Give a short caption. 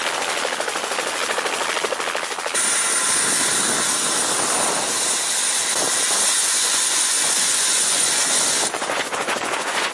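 Bell 206 turbine helicopter running: steady rotor and turbine noise.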